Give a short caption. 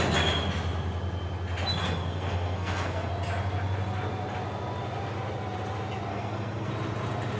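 Freight train of covered hopper cars rolling slowly through a rail yard.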